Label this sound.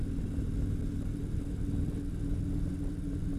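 motorcycle engine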